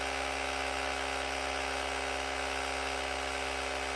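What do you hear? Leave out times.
AUTOOMMO cordless tire inflator's compressor running steadily, pumping up a flat motorcycle front tire. The hum holds a constant pitch and level throughout.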